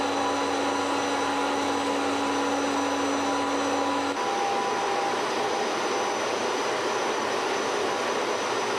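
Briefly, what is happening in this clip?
Steady whooshing machine noise with faint steady hums, like a fan or blower running.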